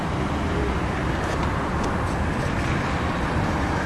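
Steady low rumble of outdoor city background noise, with a few faint clicks about one and a half to two and a half seconds in.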